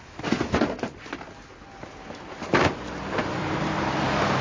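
A few knocks early on and a single sharp knock near three seconds in, then a car passing along the street, its noise rising and building toward the end.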